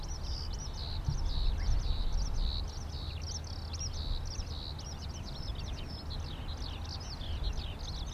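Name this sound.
bird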